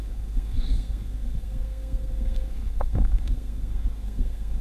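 A steady low hum with soft, irregular low thumps, and one short click about three seconds in.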